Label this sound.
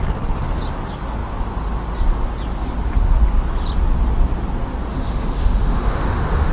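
engine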